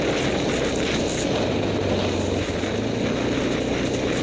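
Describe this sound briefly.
Quad bike (ATV) engine running steadily while riding, heard from a camera mounted on the machine.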